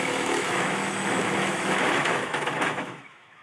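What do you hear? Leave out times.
Reciprocating saw running and cutting into a projection TV cabinet: a steady motor whine with the blade's rattle, the pitch dipping now and then under load.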